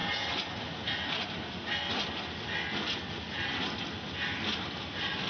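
Commercial walnut chopping machine running with walnut kernels going through it, a steady loud mechanical clatter and rattle.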